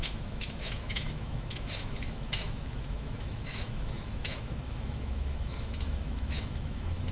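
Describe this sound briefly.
Potato being peeled by hand.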